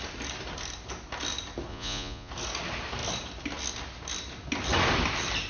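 Ratchet wrench clicking in short repeated strokes as bolts are tightened on the front end of a small electric ATV. About five seconds in there is a longer, louder clatter.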